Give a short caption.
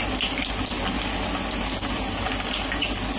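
Cumin, nigella and fenugreek seeds sizzling in hot oil in a non-stick kadhai.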